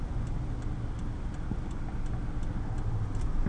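Car interior: steady engine and road noise with a regular ticking about three times a second, like a turn signal's relay.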